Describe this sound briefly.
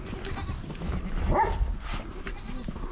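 Goats bleating.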